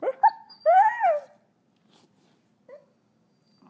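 Dog vocalising: two quick rising yelps, then one longer whining bark that rises and falls, all within the first second and a half. It is a begging call for a toy she can't get to.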